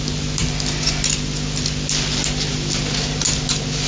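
Small scissors snipping embroidered cord: a few faint, sharp clicks spaced out over a low steady room hum.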